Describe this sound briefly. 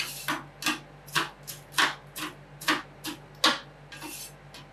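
Metal spatulas chopping and smashing on a steel rolled-ice-cream cold plate.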